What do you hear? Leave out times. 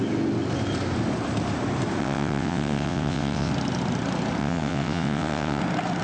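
New Orleans streetcar approaching and running past on its rails with a steady rumble.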